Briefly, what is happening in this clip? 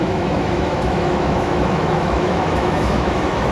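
MTR Tsuen Wan Line M-Train running through the tunnel, heard from inside the car: a steady rumble of wheels and running gear with a low, even hum.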